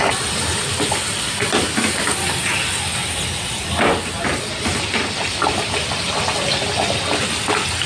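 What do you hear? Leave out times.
Kachori deep-frying in hot oil in a steel kadhai: a steady sizzle and bubbling, with a few sharp clicks as the metal skimmer ladle knocks against the pan.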